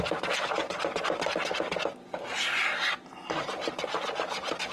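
A utensil scraping round a bowl, stirring thick peanut butter and melted frosting into fudge mixture in quick strokes, about five a second, pausing briefly twice.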